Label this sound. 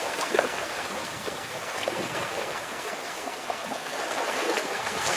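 sea waves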